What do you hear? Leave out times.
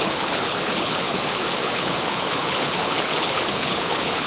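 Steady rainfall: an even hiss with scattered faint drop taps.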